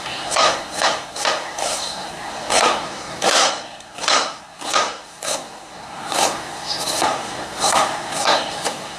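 Kitchen knife chopping an onion finely on a cutting board: about fifteen sharp knocks of the blade at an uneven pace, roughly two a second.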